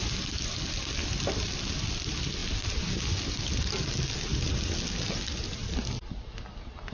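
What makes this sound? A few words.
frying food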